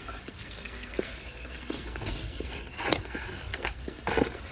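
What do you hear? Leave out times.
Carded Hot Wheels cars in plastic blister packs being handled and hung on metal store pegs: irregular plastic clicks, knocks and card rustles, over a low steady hum.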